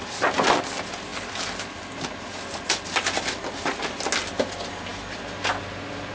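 Papers and a folder being shuffled and handled on a desk: scattered rustles and light knocks over a faint steady low hum.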